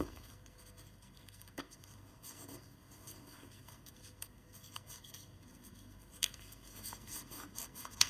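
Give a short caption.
A sheet of paper being folded and creased by hand.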